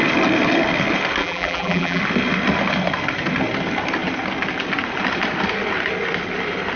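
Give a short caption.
Model railway train running on its track: the small electric motor of model tank locomotive No. 5500 whirring, with irregular clicking of wheels over rail joints.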